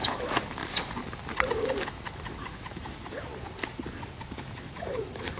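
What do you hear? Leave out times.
Hoofbeats of a saddled chestnut horse trotting and cantering in circles on soft arena dirt: irregular dull knocks.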